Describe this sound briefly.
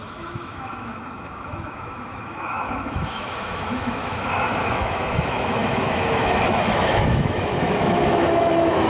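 Electric commuter train approaching and pulling in.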